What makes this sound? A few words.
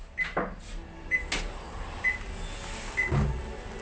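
washing machine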